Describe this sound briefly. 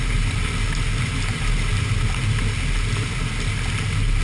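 Heavy rain and wind in a storm: a steady low rumble with a lighter hiss, and faint ticks of drops striking the camera.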